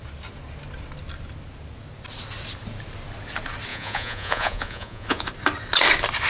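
Small cardboard box being handled and opened: cardboard rubbing and scraping in the hands, with a short, louder scrape about five and a half seconds in as the end flap is pulled open.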